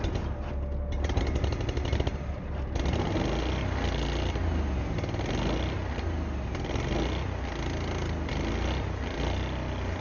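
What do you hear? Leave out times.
A diesel truck engine idles with a steady low hum while a steady mechanical whine runs as the truck's boom is lowered on its winch.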